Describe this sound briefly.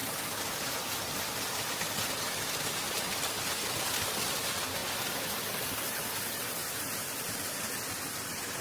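Water of the Krushuna Falls cascades rushing steadily: a loud, even rush of falling water.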